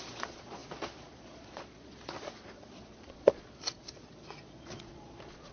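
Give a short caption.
Black plastic sheeting rustling and crinkling as it is handled and stretched over the hose, with irregular knocks of bricks being set down on it.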